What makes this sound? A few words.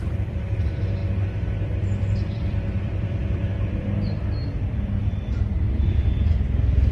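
wind and water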